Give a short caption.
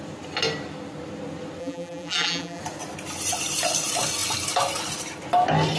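Metal utensil knocking and clinking against a frying pan on a gas stove, six or so separate knocks.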